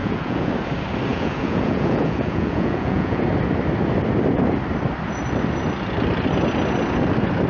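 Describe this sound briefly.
Steady rush of wind over a moving camera's microphone on a road ride, mixed with the noise of traffic passing on wet tarmac.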